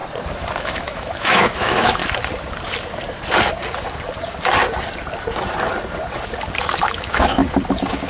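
Steel shovel mixing water into a ring of cement and sand on the ground: about five wet scraping, sloshing strokes a second or two apart, with lighter scrapes between them. The last stroke, near the end, is the loudest.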